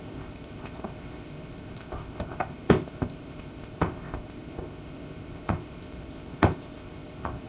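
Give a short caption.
Tomatoes and dried chiles cooking in a hot pan.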